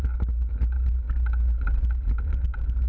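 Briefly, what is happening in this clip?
Wind rumbling loudly on an action camera's microphone while mountain biking on dirt singletrack, with a steady higher hum and frequent small rattles and ticks from the bike on the rough trail.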